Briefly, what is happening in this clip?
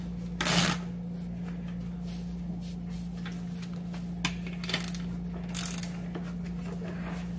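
Socket ratchet working the 18 mm axle nuts onto an electric scooter's rear hub motor.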